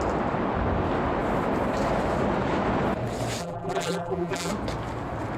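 Spray paint can hissing in several short bursts over a steady rushing background noise.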